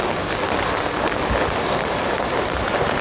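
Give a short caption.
Steady rain falling, with many individual drops striking close by as short sharp ticks.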